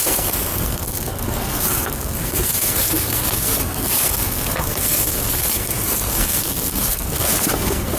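Plastic bags and gear rustling and crinkling as camping cookware and rubbish are packed into a bag, with irregular rustles and a few sharper knocks.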